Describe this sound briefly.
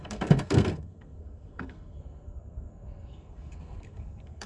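Handling noises.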